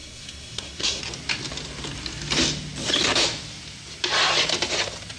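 Short bursts of rustling and clicking, about half a dozen, with quieter stretches between them.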